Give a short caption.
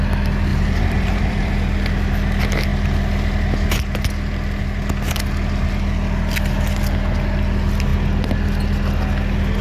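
A vehicle engine idling steadily, a low even hum, with occasional knocks and rustles of things being handled close by.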